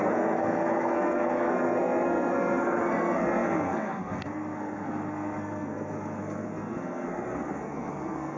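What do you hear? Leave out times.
Diesel engine of a Manitou rough-terrain four-wheel-drive forklift running steadily as heard from its cab, its pitch rising and falling a few times as it is revved while the machine drives and works the mast.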